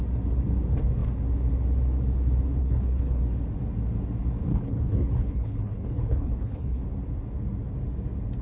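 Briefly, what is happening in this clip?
Car road noise heard from inside the cabin while driving.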